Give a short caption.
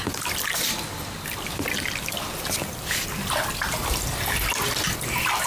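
Water sloshing, splashing and dripping in a tub as a person moves about in it, in irregular splashes.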